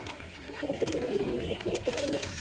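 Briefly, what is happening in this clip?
Domestic pigeons cooing: low cooing calls come in repeated clusters, one after another, with short pauses between them.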